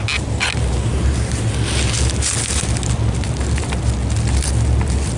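Scattered rustles and crackles of dry grass and loose soil being worked by hand while digging a coin out of the ground, over a low steady rumble.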